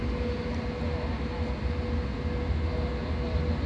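KZ4AT electric locomotive humming steadily at the platform: a constant mid-pitched drone over a deep low rumble.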